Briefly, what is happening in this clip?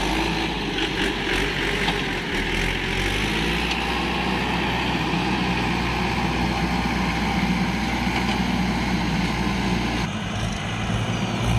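Swaraj 843 XM tractor's diesel engine working under load as it hauls a fully loaded trolley through deep mud.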